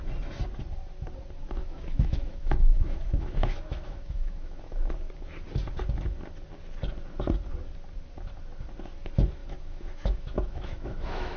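Hands working macrame yarn with a crochet hook: soft rustling of the yarn being pulled through, with scattered light clicks at irregular intervals.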